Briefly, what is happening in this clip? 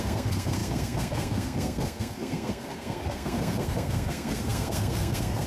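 Train running noise heard at the open doorway of an MMTS local electric train: a steady rumble with rapid clickety-clack of wheels over rail joints. A long-distance express train passes close by on the next track.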